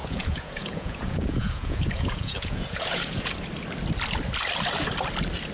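Hands sloshing and splashing in shallow muddy water while groping for fish, with wind rumbling on the microphone.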